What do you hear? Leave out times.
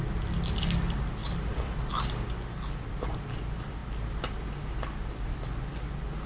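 Person biting and chewing crispy fried lumpia (spring roll).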